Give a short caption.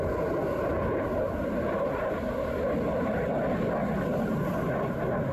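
A fighter jet flying overhead.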